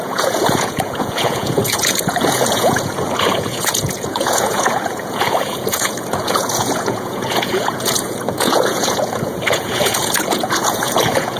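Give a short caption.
Water lapping and splashing lightly around a kayak, with irregular small drips and knocks against the hull.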